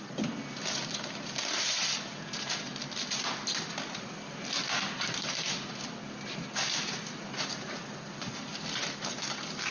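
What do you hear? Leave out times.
Clear adhesive protective film crinkling and peeling as it is unrolled from its roll, handled and rubbed down onto a bathtub by hand, in irregular short rustling bursts with a couple of sharp clicks.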